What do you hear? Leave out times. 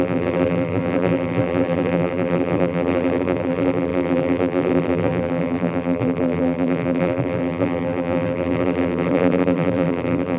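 Motorboat engine running steadily at towing speed, holding an even pitch, with water rushing in the wake.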